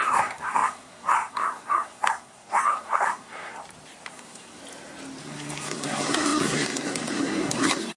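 A dog barking in a quick string of short yapping barks, two or three a second, which stop about three and a half seconds in. A low droning sound then swells over the last few seconds.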